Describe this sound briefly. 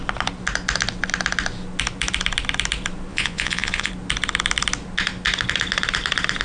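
Typing on a Keychron Q1 mechanical keyboard with an aluminium plate, tape mod and case foam removed, fitted with lubed Cherry MX Black Hyperglide linear switches and GMK keycaps.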